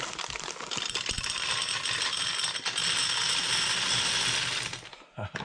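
Almond M&M's pouring from a plastic bag into the glass globe of a gumball-style candy dispenser: a dense, steady clatter of small hard candies hitting glass and each other. The pour stops about a second before the end as the bag runs empty.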